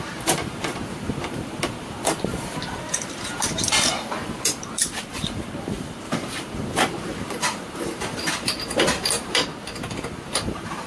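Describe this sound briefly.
Metal hand tools clinking and knocking against the scooter's engine as a spark plug wrench and an adjustable wrench are worked onto a spark plug that is hard to turn. The clicks come at irregular intervals.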